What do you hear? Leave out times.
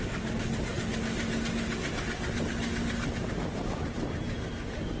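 A diesel train heard from inside a passenger coach while running: the engine in the adjacent coach, really loud, with a steady hum over the rumble of wheels on the track.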